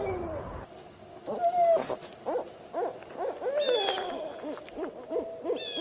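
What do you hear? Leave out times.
Owls calling.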